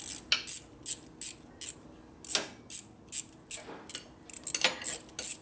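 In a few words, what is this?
ratchet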